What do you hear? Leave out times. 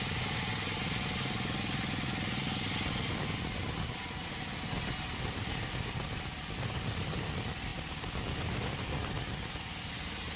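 Large vertical band saw running and ripping a squared timber beam as it is fed through.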